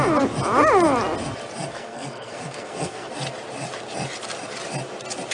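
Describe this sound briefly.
Newborn Caucasian Ovcharka puppies whimpering and squealing: a few short, wavering cries, the last one sliding down in pitch.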